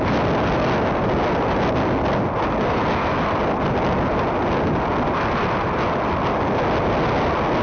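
A car driving along a road: a loud, steady rush of road and wind noise with no distinct engine note.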